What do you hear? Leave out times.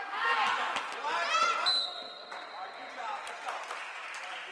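Basketball game in a gym hall: a ball bouncing on the court floor amid shouting voices of players and spectators.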